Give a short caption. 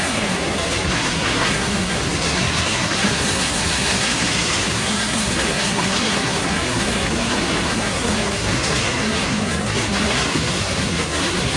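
Freight train of covered hoppers and tank cars rolling past close by, a steady rumble of wheels on rail.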